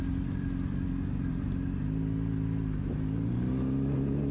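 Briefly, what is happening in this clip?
Motorcycle engine running under way.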